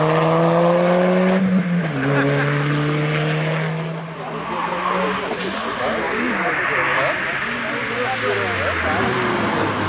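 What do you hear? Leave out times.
Rally car engines driven hard through a tight bend one car after another, each revving up in rising steps and dropping sharply in pitch at each gear change or lift, over tyre noise on tarmac.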